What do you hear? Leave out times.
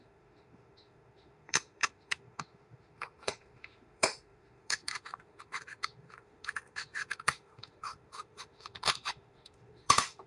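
Small metal watch parts and watchmaker's tools clicking and tapping on the bench during work on a vintage Rolex 6694 wristwatch.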